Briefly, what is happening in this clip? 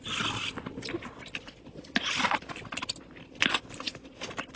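Close-miked eating sounds: wet chewing, lip smacking and squelching of curry-soaked rice and chicken eaten by hand, in a dense run of small clicks and crackles.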